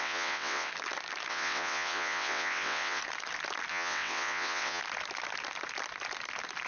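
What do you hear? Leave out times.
Crowd applauding: many hands clapping in a steady, even patter.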